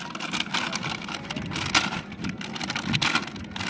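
Plastic snack packet crinkling and crackling in the hands as it is opened, over a steady noise of wind and water.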